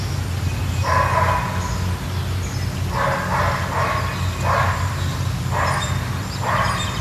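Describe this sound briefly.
A dog barking, about eight short barks spaced irregularly, some in quick pairs, over a steady low hum.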